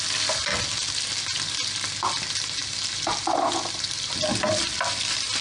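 Dried anchovies and sliced onion sizzling in hot oil in a frying pan, with a wooden spoon stirring and scraping across the pan several times.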